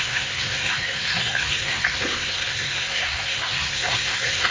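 Chicken pieces frying in hot oil in a wok: a steady sizzle with small scattered pops. Near the end, metal tongs turn the pieces in the pan.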